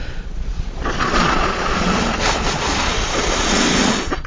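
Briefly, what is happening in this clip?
A person blowing their nose hard into a tissue.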